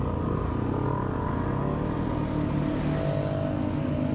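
Yamaha WR155's single-cylinder engine, fitted with an aftermarket Radamel F4 titanium exhaust, running under light throttle at low road speed, its note climbing slightly about three seconds in.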